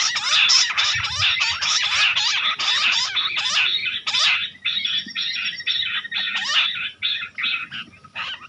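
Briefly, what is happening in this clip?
Jungle bush quail calling.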